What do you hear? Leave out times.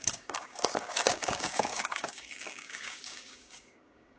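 Plastic shrink-wrap crackling and tearing as a sealed trading-card box is unwrapped by hand.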